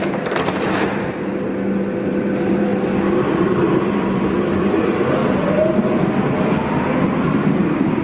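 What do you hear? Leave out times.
A Berlin U-Bahn train with three-phase AC traction motors (a "Drehstromer") pulling out of an underground station.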